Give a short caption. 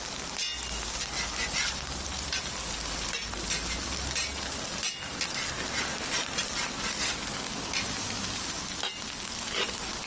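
Egg patties with shredded cabbage and ham sizzling steadily on a flat steel griddle. A metal spatula scrapes and taps against the griddle a few times.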